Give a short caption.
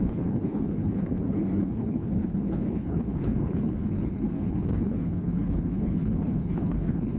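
Cabin noise of a Ryanair Boeing 737-800 during landing: a steady low rumble of engines, airflow and runway.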